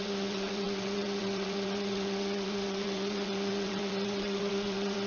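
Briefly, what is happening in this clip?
Haas CNC mill spindle running with a steady hum as an end mill contours a hardened steel knife blade under spraying coolant.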